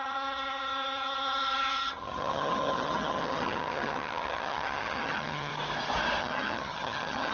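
Diesel locomotive horn sounding a steady chord for about two seconds and cutting off abruptly. Then the loud, even rush and rail noise of a passenger train passing close by.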